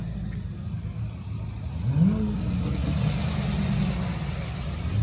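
Car engine running with a steady low rumble. Its pitch rises as it revs about one and a half seconds in, and again near the end.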